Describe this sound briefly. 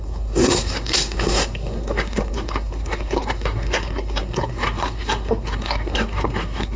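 Close-miked chewing of lobster meat: wet mouth smacks and small clicks in an irregular stream.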